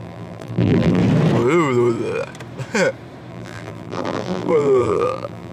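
A man's wordless vocal sounds, drawn out and gliding up and down in pitch, twice with a short one between, over the steady low hum of a car idling with its heater fan blowing.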